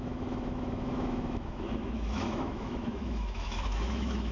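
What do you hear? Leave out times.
Holden 355 stroker V8 running on a test stand, its revs rising and falling as the throttle is worked at the carburettor, steady in between. A new cam and lifters are being bedded in.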